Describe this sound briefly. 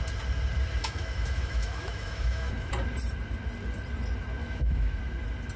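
Express train running, heard inside an air-conditioned coach.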